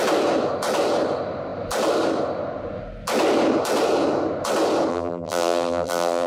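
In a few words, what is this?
rifle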